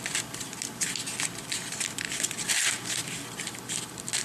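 Plastic ghost cuboid twisty puzzle being turned by hand: a run of small clicks as its layers are shifted and lined up, with one longer scraping turn about three seconds in.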